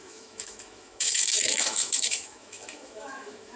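A PCP air rifle being fired and handled: a faint click, then a little past the first second a loud, rapid clatter of sharp clicks lasting about a second.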